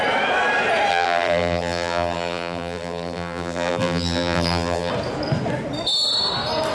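A basketball dribbled on a hardwood gym floor during play, with players' and onlookers' voices calling out, all echoing in the large hall. About six seconds in there is a short high shrill tone.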